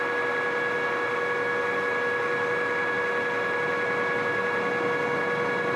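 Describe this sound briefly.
Precision Matthews PM1440TL metal lathe running steadily at speed, a loud whine of several steady pitches.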